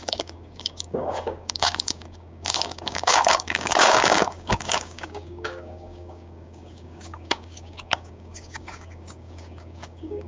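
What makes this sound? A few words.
card pack wrapper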